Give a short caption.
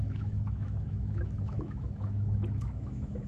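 Low steady hum of a bass boat's electric trolling motor that swells and eases as it runs, over water noise.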